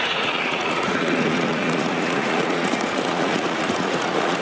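O gauge model steam locomotive and its stainless-steel passenger cars passing close by on three-rail track: a steady rumble with a dense clatter of wheels over the rails.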